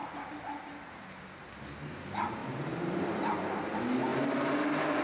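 A small dog barking a few times from inside a closed parked car, while a vehicle's running sound in the car park grows steadily louder through the second half and becomes the loudest thing.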